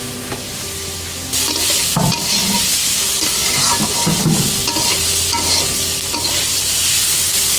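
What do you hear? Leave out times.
Chopped ridge gourd peel sizzling in hot oil in an iron karahi while a metal spatula stirs and scrapes it around the pan in quick strokes.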